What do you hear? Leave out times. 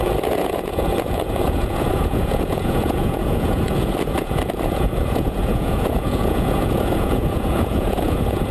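Wind rushing over a bike-mounted camera's microphone on a fast road-bike descent: a loud, steady rush of air.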